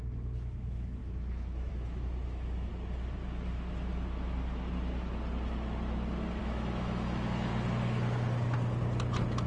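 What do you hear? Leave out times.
MB Trac 1600's six-cylinder turbo diesel running steadily under way, heard from inside the cab with the roof hatch open.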